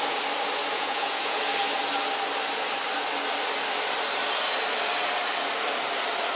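JR East E4 series Max double-decker Shinkansen pulling into the station: a steady rush of running noise with a faint whine that slowly falls in pitch as the train slows to a stop.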